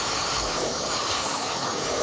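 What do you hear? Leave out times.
Airbrush spraying paint.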